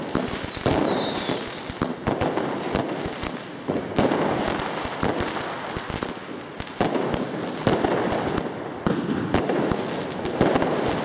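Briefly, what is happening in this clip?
Many fireworks going off at once: a dense, continuous run of crackling and popping bangs from rockets and crackling stars.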